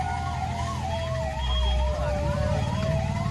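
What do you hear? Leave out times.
Kerala fire engine sirens in traffic.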